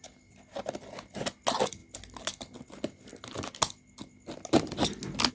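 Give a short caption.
Utility knife blade scraping and slitting packing tape along the seam of a cardboard box, with the tape tearing and the cardboard crackling as hands work the box open. Irregular short scrapes and crackles, a few sharper clicks among them.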